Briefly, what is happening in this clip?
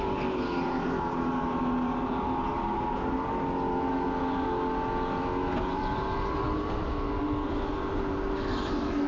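Electric go-kart at racing speed, heard from the driver's helmet: the motor's whine rises and falls with speed through the corners over wind rumble on the microphone, and the tires squeal briefly a few times.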